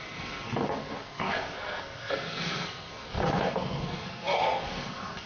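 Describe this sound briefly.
A man breathing hard in about six sharp puffs and sniffs, blowing out through his mouth from the burn of a red habanero chilli in his mouth.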